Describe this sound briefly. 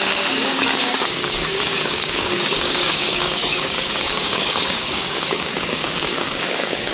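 Steady rain falling on a wet paved street and puddles, an even hiss of patter.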